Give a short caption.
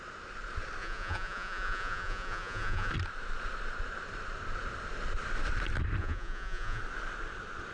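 Whitewater rapids rushing loudly around a kayak, heard from right on the boat, with low rumble from the churning water.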